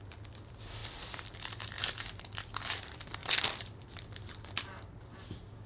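Foil wrapper of a sports-card pack being torn open and crinkled. It comes as a run of rustling bursts from about half a second in to about four and a half seconds in, loudest in the middle.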